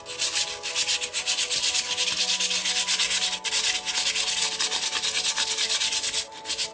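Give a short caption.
Sandpaper rubbed by hand over an old iron knuckle-duster: a dry, scratchy rasp in runs of strokes broken by short pauses.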